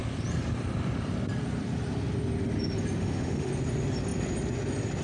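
Motorcycles running past on the road, a steady low engine rumble with a faint even hum.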